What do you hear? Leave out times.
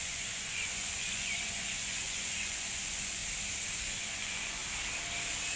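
Single-disc floor scrubbing machine running steadily, its rotating brush scrubbing a wet, soapy stone floor: an even hiss with a faint motor hum beneath.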